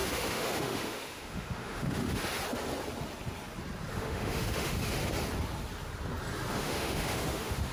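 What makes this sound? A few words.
waves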